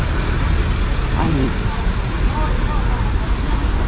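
Steady low rumble of city road traffic, with faint voices briefly heard in the background.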